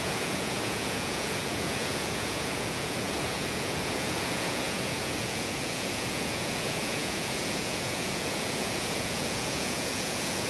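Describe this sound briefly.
Monsoon-flooded river rushing through rapids: a loud, steady wash of turbulent muddy water.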